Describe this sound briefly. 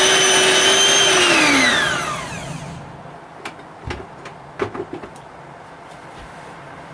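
Handheld electric mixer running steadily at one speed, beating a thick cake batter in a bowl, with irregular clatters of the beaters against the bowl.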